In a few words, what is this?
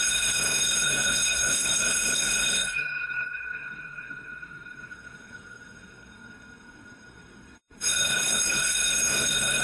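bell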